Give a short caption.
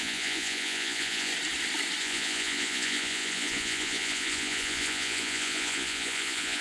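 A shallow stream running and splashing through a stone bridge arch.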